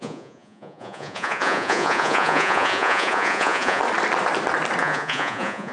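Audience applauding: a short knock, then clapping that builds about half a second in, holds steady for several seconds and dies away near the end.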